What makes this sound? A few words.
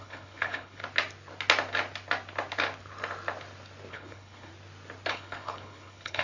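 baby walker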